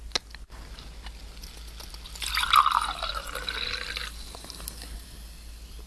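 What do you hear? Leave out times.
Close-miked eating sounds.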